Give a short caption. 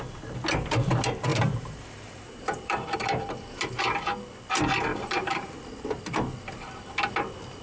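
Irregular runs of sharp metallic clicks and clinks from hand tools and parts being worked during reassembly of a garden tractor, some in quick ratchet-like runs.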